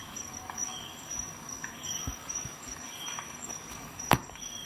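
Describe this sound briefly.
Handling noise of a Leatherman multi-tool and its bit kit in a nylon sheath: scattered sharp clicks and light rustling.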